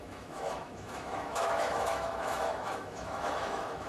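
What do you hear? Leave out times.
Hot water poured from the spout of a small Yixing clay teapot, splashing and trickling onto a wooden tea tray.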